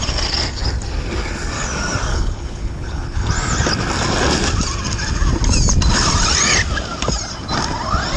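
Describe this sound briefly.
Traxxas E-Maxx RC monster truck with a 6S-powered EZRUN 2200 kV brushless motor driving over gravel and grass: motor and tyre noise rising and falling.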